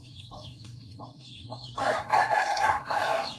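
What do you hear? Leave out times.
Chickens clucking and calling on and off.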